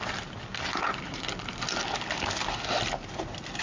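A small handbag being handled and opened: its metal push-lock clasps click, with a sharp click about a second in and another near the middle, among light rustling and knocks as the flap is lifted.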